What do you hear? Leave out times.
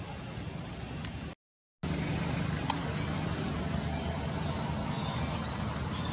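Outdoor ambience.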